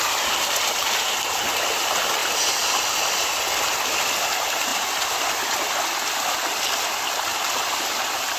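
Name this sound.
fish splashing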